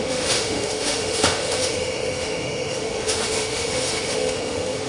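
Plastic bag rustling in a few short, soft crinkles as something is pulled out of it, over a steady low hum.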